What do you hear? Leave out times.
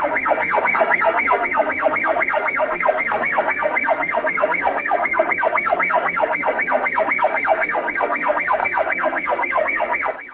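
Ambulance siren sounding a fast, evenly repeating warble.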